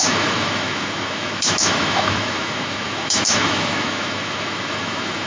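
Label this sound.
computer mouse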